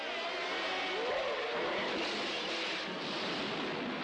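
Late-1970s Formula One cars' engines at racing speed on archive race footage: a dense, steady rushing noise with faint wavering engine tones.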